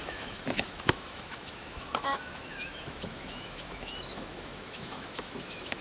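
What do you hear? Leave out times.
Wild birds calling over a faint steady hiss.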